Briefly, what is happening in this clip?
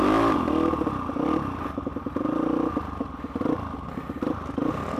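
Big-bore Suzuki DR-Z440 single-cylinder four-stroke dirt bike engine running on a trail ride, its revs rising and falling with the throttle and dropping back briefly several times, picked up by the camera mounted on the bike. Clatter from the bike going over rough ground runs underneath.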